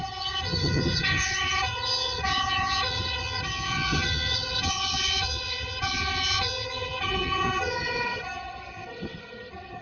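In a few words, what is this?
siren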